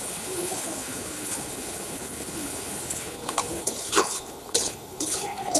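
Cabbage sizzling in a steel kadai over a wood fire. From about three seconds in, a metal spatula stirs and scrapes the pan, with several sharp clinks against the steel.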